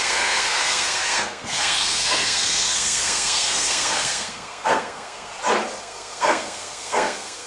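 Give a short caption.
Steam locomotive No. 171, a GNR(I) S class 4-4-0, starting away with its train.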